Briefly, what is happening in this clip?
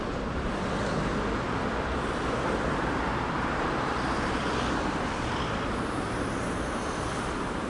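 Steady road traffic on a busy city street: a continuous rushing noise of passing cars and other vehicles, with a low engine rumble that swells and fades a few times.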